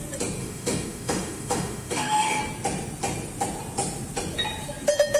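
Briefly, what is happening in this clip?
Sheet-metal sheep bells clanking as they are shaken by hand, with uneven strikes of differing pitch.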